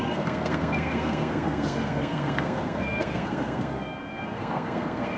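A vehicle reversing alarm beeping repeatedly in short tones that alternate between two pitches, over a steady low engine rumble.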